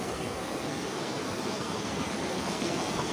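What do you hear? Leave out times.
Steady rush of flowing water from a mountain stream or river, even and unbroken.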